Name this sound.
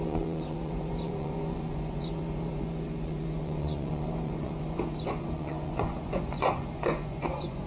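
footsteps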